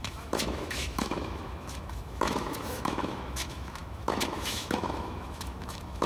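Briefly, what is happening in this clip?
Tennis rally on a hard court.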